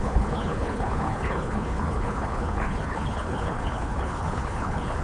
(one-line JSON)
{"title": "Maanstraat, Mechelen, België - Manewater", "date": "2019-01-19 16:40:00", "description": "Church bells and jackdaws", "latitude": "51.04", "longitude": "4.51", "altitude": "4", "timezone": "Europe/Brussels"}